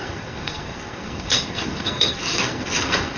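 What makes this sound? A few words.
nut and threaded rod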